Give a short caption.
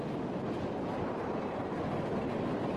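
Freight train of boxcars rolling past close by.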